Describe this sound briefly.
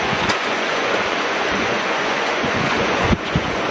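Steady rush of a fast-flowing river in flood, with wind buffeting the microphone in low, uneven rumbles.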